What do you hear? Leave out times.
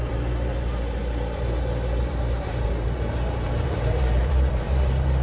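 Diesel engine of a Mitsubishi Canter dump truck running as the truck drives up the track, its low, steady note growing gradually louder as it approaches.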